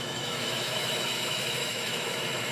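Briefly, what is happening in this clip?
Wood lathe running steadily while a turning tool cuts into a spinning wet mulberry bowl blank, roughing it out. The cutting sounds as a scraping hiss over the motor hum in several passes with short pauses between.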